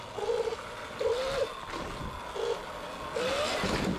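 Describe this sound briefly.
Sur Ron X electric dirt bike at low speed: the electric motor's whine wavers up and down in pitch.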